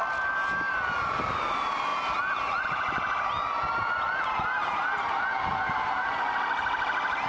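Several fire truck and emergency vehicle sirens sounding together: a slow wail rising and falling, with quick repeated whooping yelps and short bursts of fast warble through the middle.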